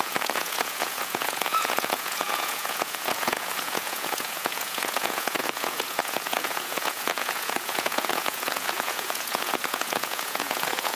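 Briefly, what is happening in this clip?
Steady rain falling: a dense, continuous spatter of countless small drop impacts.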